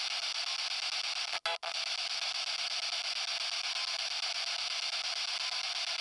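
Steady hiss of radio static, broken by two brief dropouts about one and a half seconds in.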